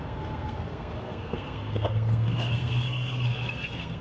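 City street traffic: a motor vehicle running, with a low steady hum that comes up about two seconds in and fades just before the end, and a thin high whine over the second half.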